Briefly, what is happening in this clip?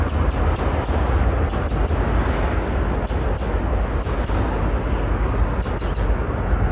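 A small bird chirping: short, high notes in quick clusters of three to six, with brief pauses between the clusters. A steady low rumble of wind or distant traffic sits underneath.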